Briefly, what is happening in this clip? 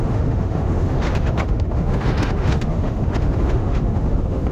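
Extreme mountain wind, around 140 km/h, buffeting the microphone with a loud, continuous rumble and irregular gust blasts.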